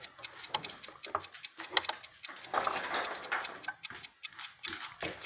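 1970 Schatz triple-chime mantel clock's platform escapement ticking quickly and evenly, about five ticks a second.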